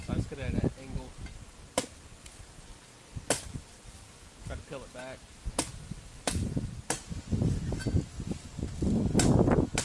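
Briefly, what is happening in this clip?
Machete chopping into the husk of a golden coconut: a dozen or so irregular sharp blade strikes and dull thuds.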